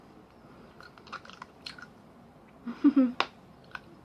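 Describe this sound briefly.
Mouth sounds of someone eating a hard Gobstopper candy: scattered small clicks and smacks of the candy against the teeth.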